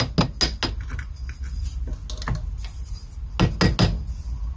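Light metal taps of a short threaded steel pipe nipple against a Walbro small-engine carburetor, struck to shock a stuck part loose: a quick run of about four taps, then after a pause a few more near the end.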